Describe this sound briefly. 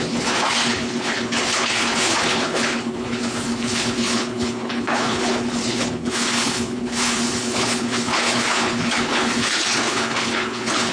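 Peel-and-stick wallpaper being rubbed down flat against a wooden shelf by hand: a run of irregular rubbing and scraping strokes, with a steady low hum underneath.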